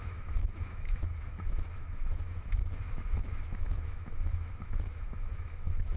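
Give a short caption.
Wind and movement rumble on a helmet-mounted camera carried on a horse moving quickly along a dirt track. A loud low rumble pulses unevenly with the ride.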